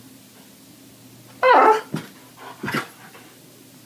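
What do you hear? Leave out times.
French bulldog making short noises while jumping at flies.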